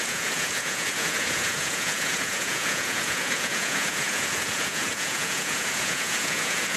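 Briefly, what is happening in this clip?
Heavy rain pouring down in a steady hiss.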